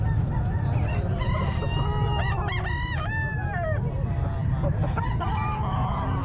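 A gamecock rooster crows once, starting about one and a half seconds in and lasting about two seconds, over a steady low rumble. Fainter fowl calls follow near the end.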